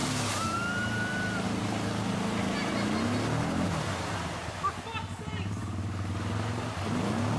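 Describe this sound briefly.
ATV (quad) engines running and revving while driving through a deep mud puddle, the engine pitch rising and falling several times.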